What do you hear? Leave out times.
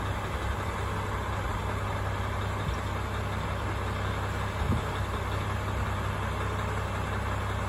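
KiHa 40 diesel railcar's diesel engine idling steadily at the platform.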